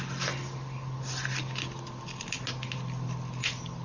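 Paper being handled: fingers shifting and pressing a die-cut cardstock sentiment onto a card, with soft rustles and a few small sharp taps, the loudest near the end. A steady low hum runs underneath.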